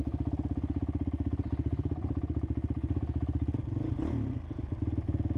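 Enduro dirt bike's single-cylinder engine running at low revs with an even, rapid pulsing beat, the bike held in a low gear on a descent. A brief clatter about four seconds in.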